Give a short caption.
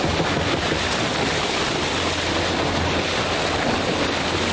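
Water rushing along the hull of a motorboat under way, with wind buffeting the microphone and a steady low hum beneath.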